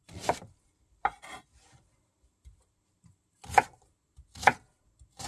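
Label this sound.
kitchen chopping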